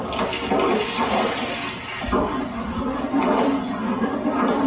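Thin masala sauce splashing and sloshing as it is poured into a large cooking pot and stirred with a long ladle.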